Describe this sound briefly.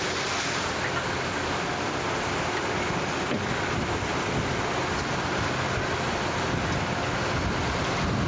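Wind buffeting the microphone over rushing, churning sea water.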